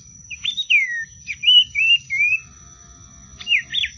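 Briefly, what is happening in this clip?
Common iora calling: clusters of short, sharp whistled notes that sweep down in pitch.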